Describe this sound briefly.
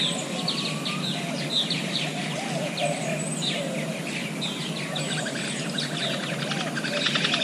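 Chorus of many birds chirping and calling at once, with many overlapping notes.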